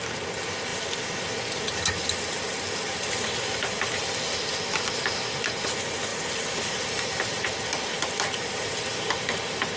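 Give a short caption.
Chicken breasts and greens sizzling in bubbling sauce in a skillet, a steady crackling hiss.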